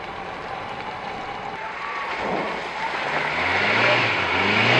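Early Toyota 4Runner's engine running low at first, then revving up and getting louder from about three seconds in, with a rising rush of noise as it tries to drive through deep mud ruts on a failed attempt at the mud pit.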